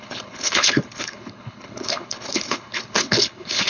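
Plastic shrink wrap crinkling and tearing as it is pulled off a cardboard box, in irregular crackly bursts with a few sharp snaps.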